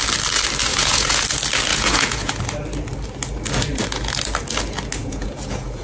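Crisp crust of a freshly baked baguette crackling and crunching as it is torn apart by hand: dense crackles for the first two seconds or so, then fewer and sparser.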